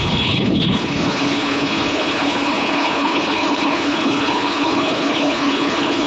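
The tail of a loud train rumble cuts off about a second in. It gives way to a steady mechanical whirring hum with a faint low tone, from the LHB train beside the camera.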